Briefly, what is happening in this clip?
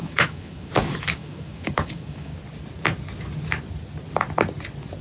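Silicone push-pop bubble fidget toy shaped like a cactus.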